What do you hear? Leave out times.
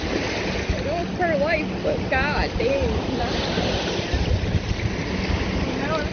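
Steady wash of surf on the beach, with wind rumbling on the microphone.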